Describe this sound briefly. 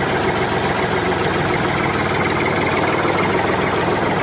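A vehicle engine running steadily.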